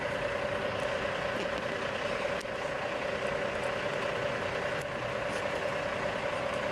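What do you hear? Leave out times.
Heavy Western Star truck's diesel engine idling steadily as the truck rolls slowly along under a man's pull.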